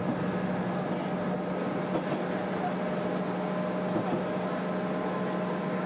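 Kanto Railway KiHa 350 diesel railcar on the move, heard from inside its rear cab: a steady low drone from its DMH17 diesel engine over the rumble of wheels on rail.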